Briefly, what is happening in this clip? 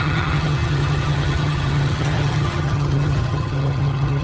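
Inside the cabin of a DAF SB4000 bus with a Jonckheere body under way: steady diesel engine and road rumble.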